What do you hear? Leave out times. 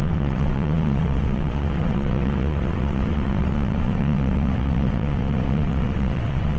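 BMW 330Ci's straight-six engine pulling at speed, heard from inside the cabin over road and wind noise.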